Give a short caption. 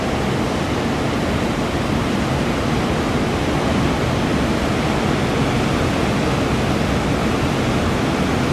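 Steady roar of heavy ocean surf and wind, an even noise with no single wave crash standing out.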